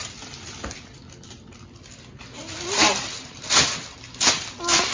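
Tissue paper rustling as it is pulled from a gift bag, in several short bursts over the last couple of seconds, with a few soft wordless vocal sounds among them.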